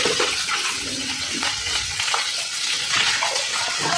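Sliced ivy gourd (kundru) and potato sizzling steadily in hot oil in a kadhai, with a spatula scraping through them now and then.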